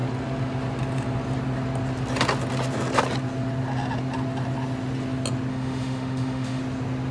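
Beer poured from a glass bottle into a tulip glass, the liquid quiet under a steady low electrical hum. Two soft clicks about two and two and a half seconds in.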